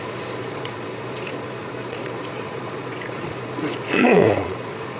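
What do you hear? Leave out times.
A man chewing a deep-fried Hostess snack cake with a crispy crust: faint, quiet mouth sounds over a steady low hum.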